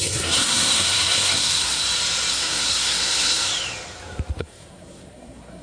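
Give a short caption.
Steady low rumble of a moving M8 commuter railcar heard from inside its restroom, with scattered clicks and knocks.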